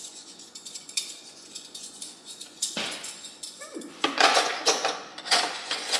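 Metal cutlery clinking and clattering as forks are handled and set into a drawer organizer: light scattered clicks at first, then busier, louder clatter from about halfway through.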